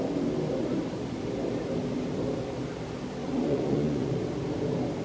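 Jet engines of a Spirit Airlines Airbus A320-family airliner flying overhead with its landing gear down: a steady low rumble that swells a little about three and a half seconds in.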